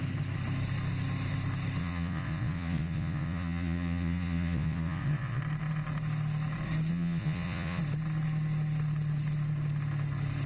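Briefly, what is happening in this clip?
Motorcycle engine running steadily while riding through bends, its pitch rising and falling slowly with the throttle, over rough wind noise on the microphone.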